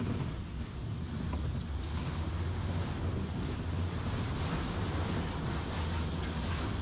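Powered mine-train roller coaster car running along its track: a loud, steady, low rumble of wheels and drive heard from the rider's seat.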